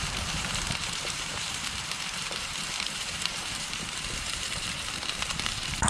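Wood campfire burning: a steady hiss with many scattered sharp crackles and pops, growing louder near the end.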